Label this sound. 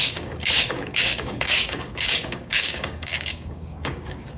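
ratchet wrench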